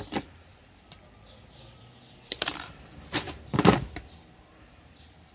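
A few clicks and knocks as bonsai wire and a wire cutter are handled on a plastic tabletop, the loudest a knock about four seconds in.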